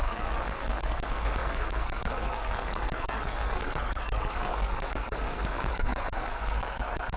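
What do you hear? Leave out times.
Ducks quacking on a river.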